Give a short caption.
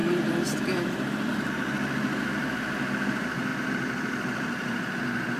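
Old Land Rover's engine running as it drives slowly along a sandy track, heard from inside the vehicle.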